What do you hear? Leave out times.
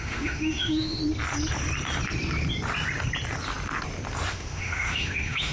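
Someone pushing on foot through overgrown brush, with leaves and twigs rustling and crackling irregularly. Birds chirp now and then.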